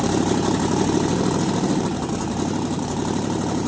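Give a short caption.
LS small-block V8 running on its first startup after a head and cam change, with no coolant in it yet.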